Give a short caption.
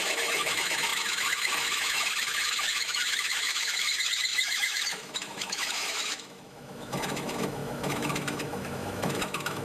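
Drill press driving a 3/8-inch cobalt bit through stainless steel plate: a harsh, continuous scraping grind of the bit cutting metal.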